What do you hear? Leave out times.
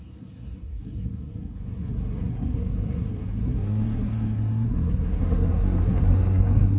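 A car engine accelerating, heard from inside the car.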